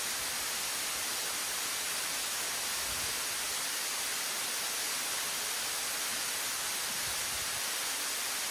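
Waterfall pouring over a rock ledge into a shallow pool: a steady, even rush of falling water, dipping slightly near the end.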